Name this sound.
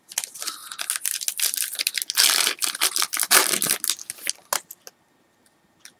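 card pack wrapper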